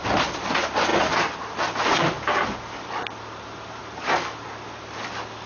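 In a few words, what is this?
dog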